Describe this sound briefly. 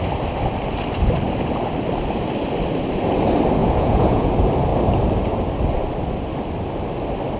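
Ocean swell surging into a rocky pool, foaming white water churning and rushing, muffled and dull.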